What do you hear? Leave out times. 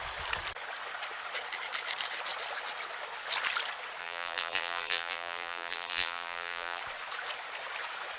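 Shallow stream water flowing and trickling steadily.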